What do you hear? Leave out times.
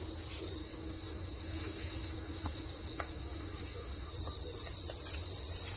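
Steady insect chorus, crickets or cicadas, holding two high, unbroken pitches.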